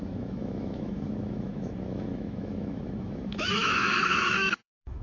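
Domestic cat purring steadily, then letting out one loud, drawn-out meow about three and a half seconds in that lasts just over a second and is cut off abruptly.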